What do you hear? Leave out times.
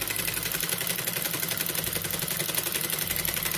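Industrial high-speed sewing machine running at speed with a buttonhole attachment, the attachment stitching a zigzag buttonhole with a rapid, even mechanical chatter.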